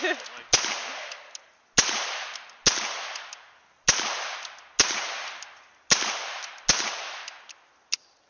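A revolver fired shot after shot, about one a second. Each sharp report rings out and fades over a second or so.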